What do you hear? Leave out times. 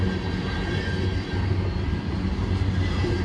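Freight train rolling past, its cars giving a steady low rumble.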